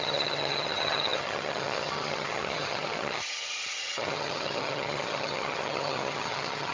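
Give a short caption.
Steady outdoor ambient noise.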